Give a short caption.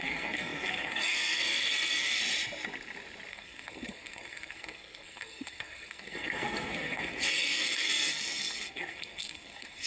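Scuba diver breathing through a regulator underwater.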